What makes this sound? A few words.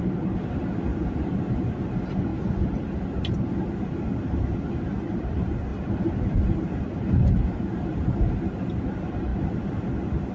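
car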